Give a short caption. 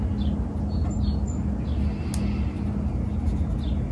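Steady low room hum.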